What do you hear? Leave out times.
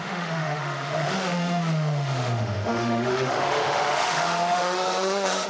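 Rally cars at full throttle, one after another in cut-together passes. Each engine note climbs through a gear, drops back at the shift and climbs again.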